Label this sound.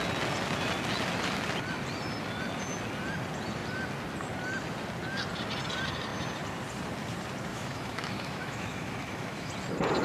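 wild turkey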